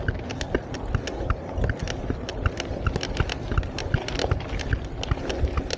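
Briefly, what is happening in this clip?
Mountain bike riding over a dry dirt and gravel trail: the tyres rumble and crunch on the ground while the bike rattles and clicks over the bumps, in a dense, irregular stream.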